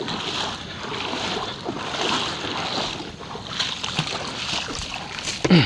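Seawater washing and splashing on a shore, rising and falling every second or so, with wind on the microphone. A short, low, voice-like sound falling in pitch comes about five and a half seconds in.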